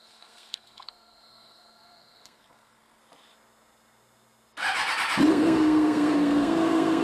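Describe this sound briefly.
A few faint clicks.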